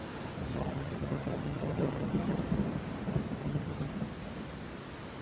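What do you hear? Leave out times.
Heavy rain falling steadily with rolling thunder.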